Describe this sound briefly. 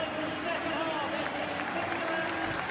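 Stadium crowd noise: many voices talking and calling at once, with scattered clapping, as the players come out.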